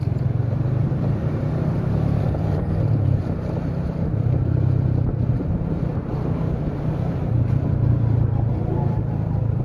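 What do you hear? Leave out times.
Motorcycle engine running while riding, under a steady rush of wind and road noise.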